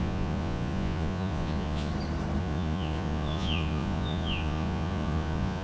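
A steady, low engine hum, with a few short, falling bird chirps a little after halfway.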